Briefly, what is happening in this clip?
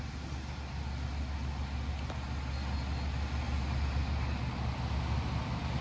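Low, steady engine-like rumble that slowly grows louder.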